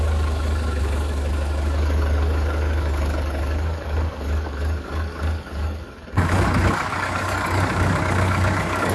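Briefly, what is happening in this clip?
Sonalika DI 750 Sikander tractor's diesel engine running steadily.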